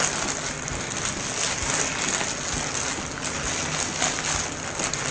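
Clear plastic bag rustling and crinkling in the hands as it is worked open, over a steady background hiss.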